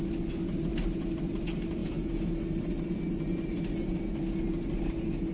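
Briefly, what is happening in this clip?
Jet airliner cabin noise during the landing roll, spoilers deployed: a steady rumble of engines and wheels on the runway, with a constant low hum.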